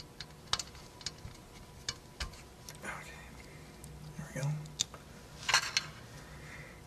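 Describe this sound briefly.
Sharp, scattered metallic clicks and clinks as small steel fuel-line fittings are handled and worked loose on a John Deere 2940 diesel engine.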